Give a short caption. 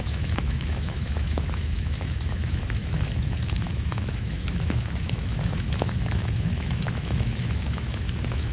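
Rain falling: a steady patter of many small drop ticks over a low rumble.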